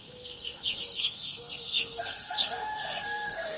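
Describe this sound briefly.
Small birds chirping rapidly.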